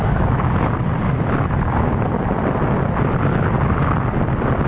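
Steady wind rumble buffeting the microphone of a moving vehicle, with the vehicle's running noise underneath.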